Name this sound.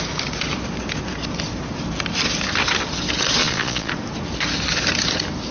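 paper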